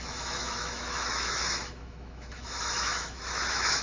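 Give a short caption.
Floats being pushed across wet concrete.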